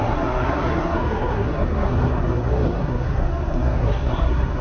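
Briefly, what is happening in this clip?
Steady low rumble of road traffic and idling vehicle engines.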